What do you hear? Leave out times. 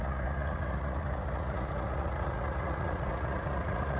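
Volvo FH500's 13-litre straight-six diesel idling steadily.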